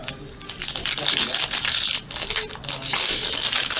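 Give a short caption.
Foil trading-card pack being crinkled and torn open by hand.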